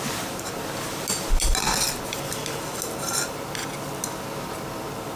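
Kitchen utensils clinking and knocking against a dish: a quick cluster of clinks with one heavier knock about one and a half seconds in, then a few light ticks.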